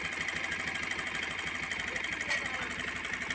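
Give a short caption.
Bajaj Pulsar 150's single-cylinder engine idling with a steady jingling rattle ('jhanar jhanar') from the timing chain, which the mechanic puts down to a slack chain needing its tensioner adjusted.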